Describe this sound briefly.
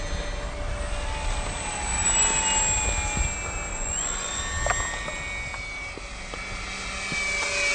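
Small radio-controlled biplane's motor and propeller whining in flight, the pitch stepping up and down with the throttle.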